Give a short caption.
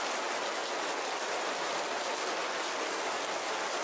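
Heavy rain falling steadily, a dense, even hiss of countless drops striking the ground and other surfaces, with no let-up.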